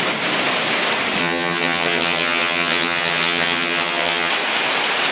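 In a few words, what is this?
hail and rain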